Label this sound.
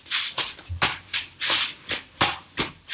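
clothing rustle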